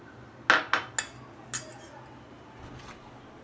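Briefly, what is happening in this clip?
A metal spoon clinking and scraping against a stainless-steel bowl and a plastic container as yogurt is spooned onto raw mutton.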